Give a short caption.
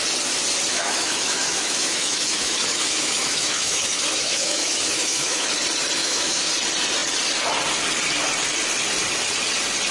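Water running from a newly fitted wall-mounted sink cock in a steady stream into a stainless-steel sink, a steady splashing hiss.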